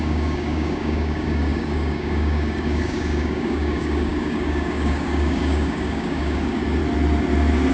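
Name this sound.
train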